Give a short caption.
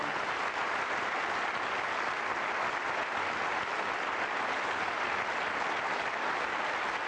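Large studio audience applauding steadily.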